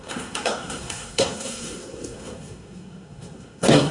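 A quilted leather handbag with a metal chain strap being lifted off a small wooden table and put down: soft rustling and chain clinks, a knock about one and a half seconds in, and a louder, sharp knock near the end.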